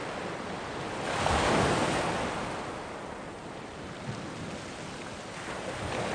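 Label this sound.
ocean waves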